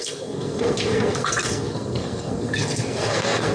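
Water dripping in a stainless-steel sink, with faint wet handling of a raw rack of pork spareribs and a few light taps spread through.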